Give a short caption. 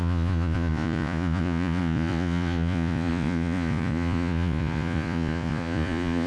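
Seaplane engine and propeller running with a steady, even low hum.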